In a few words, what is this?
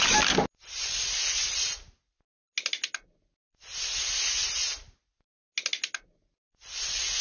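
spray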